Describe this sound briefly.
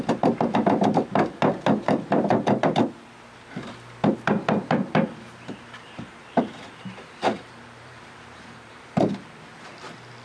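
Wooden molding flask knocked against the wooden slats of a sand bin to shake out the greensand mold.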